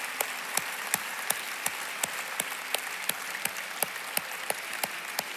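A congregation applauding. Over it, one person's louder claps close to the microphone keep an even beat of about three a second.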